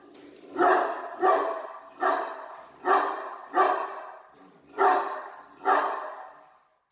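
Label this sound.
dog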